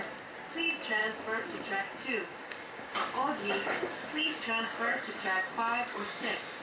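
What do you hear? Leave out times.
An onboard train announcement voice speaking over the steady running noise of an electric commuter train.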